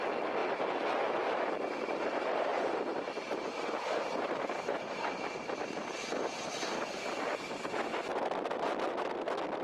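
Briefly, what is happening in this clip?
Eurofighter Typhoon jet engines running: a steady rushing noise with a thin high whine over it.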